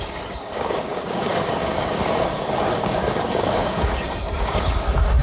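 Radio-controlled rock crawler's electric motor and gearbox whirring steadily as the truck crawls over rock, with low rumbles and a thump near the end.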